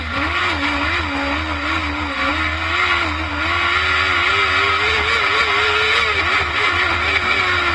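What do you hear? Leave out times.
Kart cross buggy's motorcycle engine heard onboard, revving up and dropping back again and again as it accelerates out of and brakes into the corners of a dirt track, over a constant deep rumble.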